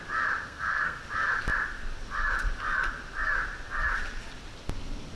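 A crow cawing in a steady series, about nine harsh caws at roughly two a second, then stopping; a sharp knock follows near the end.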